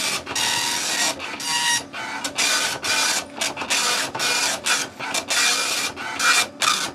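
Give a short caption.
Oki Microline 280 nine-pin dot-matrix impact printer printing its built-in self-test page with the cover off: the print head's rasping buzz as it sweeps across each line, broken by many brief pauses.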